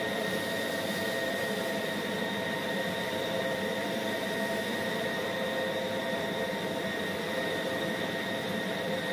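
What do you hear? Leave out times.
Electric meat band saw running steadily, its motor and blade giving a constant hum with a high whine, as a block of pork is cut.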